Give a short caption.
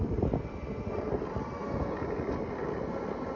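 2016 Segway X2's electric drive whining as it rolls along, several thin pitches drifting slowly up and down, over a hiss of wind and tyre noise.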